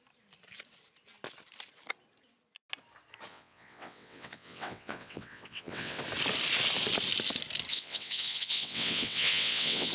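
Loose hollow plastic cone caps for spinner fireworks clattering and rattling as a hand stirs and scoops through the heap, a dense, loud rattle that starts about halfway in and runs for about six seconds. Before it come scattered light clicks and taps of handwork.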